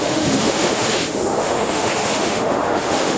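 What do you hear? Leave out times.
Skis hissing and scraping as they carve through soft, slushy snow, mixed with wind buffeting the microphone.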